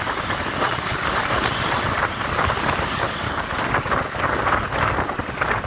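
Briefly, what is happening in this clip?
Steady rush of wind and road noise heard from a moving motorcycle, mixed with the running engines of nearby motorbikes.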